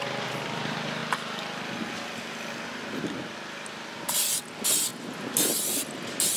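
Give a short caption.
Aerosol can of vegetable cooking oil spraying into an empty cast iron Dutch oven: several short hissing spurts.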